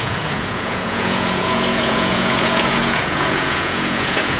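Road traffic passing close by: a car's engine running as it drives across the level crossing, with a steady hum, a little louder from about one second to four seconds in.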